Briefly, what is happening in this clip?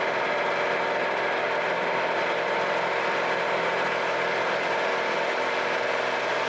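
Piper PA-28R-180 Cherokee Arrow's four-cylinder Lycoming IO-360 engine and propeller running steadily at full takeoff power during the takeoff roll, heard from inside the cabin.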